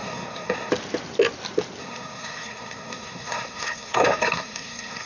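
Scattered light clicks and knocks of kitchen utensils over a faint steady hiss, the sharpest about one and a half seconds in and a short cluster of them at about four seconds.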